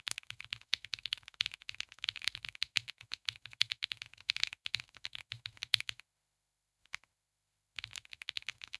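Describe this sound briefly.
Fast typing on a Monsgeek M2 aluminium mechanical keyboard with lubed Akko Cream V3 switches and Akko Cream keycaps, its case filled with polyfill: a dense run of keystroke clacks.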